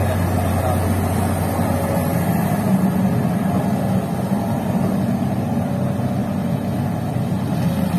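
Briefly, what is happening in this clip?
Diesel engines of a loaded Canter dump truck and a Komatsu PC200 excavator running under load as the excavator pushes the leaning truck through sand.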